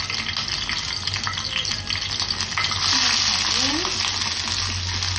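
Green chillies crackling in hot oil in a kadhai, with scattered pops. About three seconds in, sliced onions go into the oil and the sizzling gets louder.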